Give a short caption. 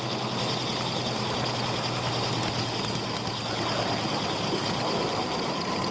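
Live-steam miniature Climax geared locomotive running, with a steady hiss of steam and mechanical running noise.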